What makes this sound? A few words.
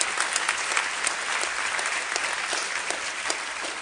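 applause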